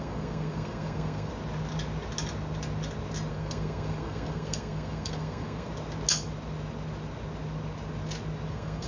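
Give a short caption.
Scattered light metallic clicks and clanks as sheet-steel tool cart parts and loose bolts are handled.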